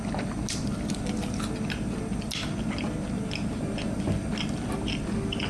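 Close-miked mouth sounds of someone biting and chewing fried snack bites pulled from a skewer: soft wet chewing with scattered short smacks and clicks, several a second.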